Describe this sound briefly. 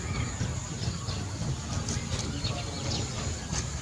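Outdoor rural ambience: a steady low background with scattered faint bird chirps.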